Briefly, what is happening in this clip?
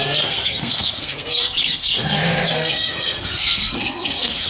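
Goats bleating, with small birds chirping throughout.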